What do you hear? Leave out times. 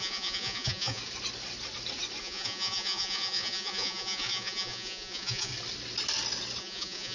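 Wire whisk stirring thick gravy in a metal skillet: a quick, rhythmic scraping against the pan, with a few sharp clicks of the whisk on the metal.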